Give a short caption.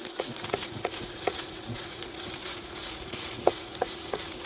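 Sliced beef sizzling as it dry-roasts in a stainless steel frying pan, its moisture cooking off, with scattered taps and scrapes of a wooden spatula stirring it. A steady hum runs underneath.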